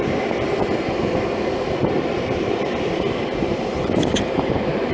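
Steady drone of a running aircraft turbine on the ramp, with a few light knocks about four seconds in.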